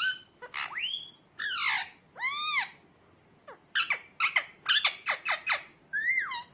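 Rose-ringed (Indian ringneck) parakeet calling: a series of short squawks and whistles that arch up and down in pitch, then a quick run of about eight short chirps, and one last arching call near the end.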